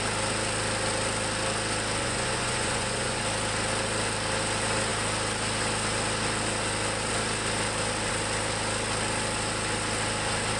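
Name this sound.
lawn mower engine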